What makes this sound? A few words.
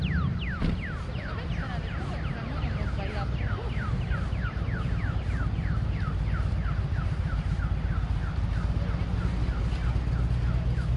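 crossing signal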